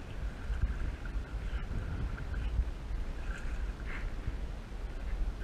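Wind rumbling on the microphone while a hooked striped bass splashes at the surface as it is drawn in against the bank.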